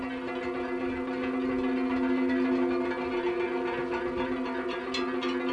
Stazione Topolo 1999, resonance ensemble, Italy